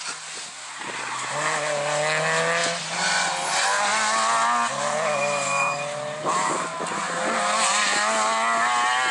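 Rally car engine pulling hard, its pitch climbing through the gears with a brief drop at each of about three upshifts, while the tyres slide on a loose dirt corner.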